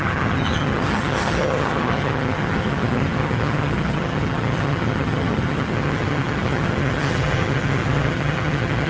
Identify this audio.
VEHMisc garbage truck collecting stuff tk SASSMKH8020
A truck arrives to pick up the garbage/recycling. It empties the bins and then drives away.
Microphones: Sennheiser MKH 8020 in SASS
Recorder: Sound Devices 702t
bang, city, crash, engine, field-recording, garbage, life, loud, metal, noise, street, truck, urban